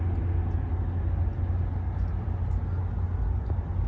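Steady low outdoor background rumble with no distinct events, of the kind distant traffic makes.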